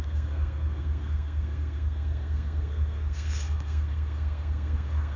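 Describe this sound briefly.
A steady low hum.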